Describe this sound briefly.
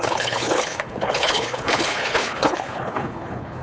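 Steel tie-down chain clinking and rattling as it is handled and pulled across the trailer deck.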